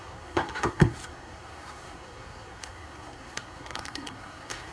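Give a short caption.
Handling a Breitling watch box set: scattered taps and clicks of cardboard and paper booklets, a brief rustle, and a pair of knocks as the hard inner presentation box is set down into its cardboard outer box.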